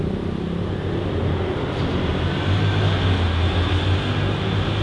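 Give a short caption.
City street traffic: a steady low engine rumble.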